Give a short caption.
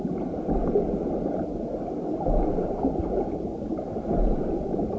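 Muffled underwater sound picked up by a GoPro inside its waterproof housing: a low, churning wash of moving water with dull low thumps now and then.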